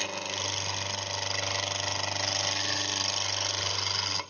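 Motor-driven nibbler punching through a double-thickness leather sole: a loud, rapid, even clatter over the motor's hum. It stops abruptly about four seconds in.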